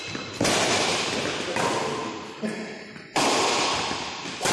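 Badminton rackets striking the shuttlecock in a rally: four sharp hits a second or so apart, each ringing on in the echoing hall.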